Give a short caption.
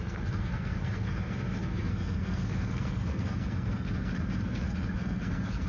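A steady, low mechanical hum that runs unchanged throughout.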